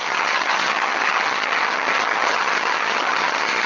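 Audience applauding, loud and steady, breaking out at the close of a speech.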